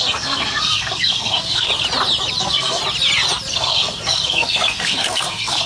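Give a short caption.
A flock of chickens feeding: a steady chorus of rapid, high chick peeps, with hens clucking.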